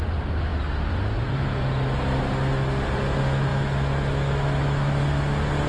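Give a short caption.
A '79 Alfa Romeo Alfetta's engine heard from inside the cabin on the move.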